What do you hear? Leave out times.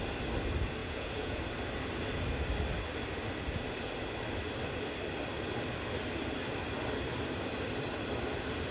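Heavily loaded coal train of hopper wagons hauled by Queensland Rail electric locomotives rolling past: a steady rumble of wheels on rail.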